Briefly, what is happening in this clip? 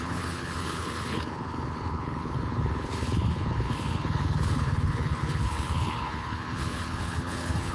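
Two-stroke backpack brush cutter running at high revs with a steady whine as its line head cuts paddy-bund grass.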